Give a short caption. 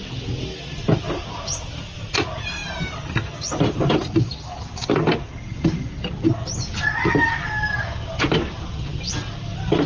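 Scattered sharp clicks and knocks, with a few bird calls between them.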